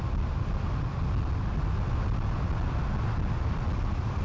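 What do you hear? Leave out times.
Steady low rumble of a car travelling at highway speed: road, tyre and engine noise that stays even throughout.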